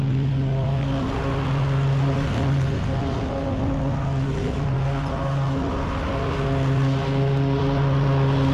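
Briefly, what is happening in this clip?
Walk-behind commercial lawn mower's engine running steadily at a constant pitch while cutting tall, overgrown grass.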